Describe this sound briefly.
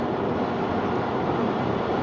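Steady road noise inside a moving car's cabin: tyre noise on the road surface with the engine running underneath, level throughout.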